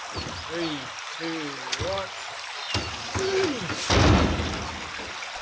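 A few short voice calls timing a two-person lift, then one loud, heavy thud about four seconds in as the oak post is heaved onto the trailer.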